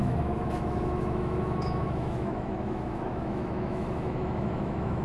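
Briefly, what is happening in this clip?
Solaris Urbino 18 articulated diesel city bus with a Voith automatic gearbox running through a stretch of its route.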